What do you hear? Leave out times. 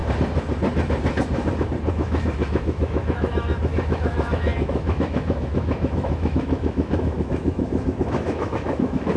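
Wheels of an LHB passenger coach running at speed over the rails: a loud, rapid, even clickety-clack. The beat holds steady, as heard from the coach's open doorway.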